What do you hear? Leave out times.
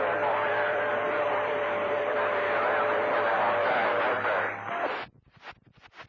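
CB radio receiving long-distance skip on channel 28: garbled voices buried in static, with steady whistling tones over them.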